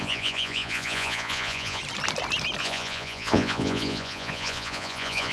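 Mute swan cygnets peeping, a quick run of short rising-and-falling whistles repeated over and over, while they dabble feed pellets from shallow water with light splashing.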